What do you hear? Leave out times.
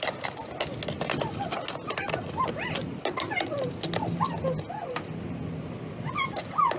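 Sharp clicks and taps of a hand handling a plastic dome-camera housing.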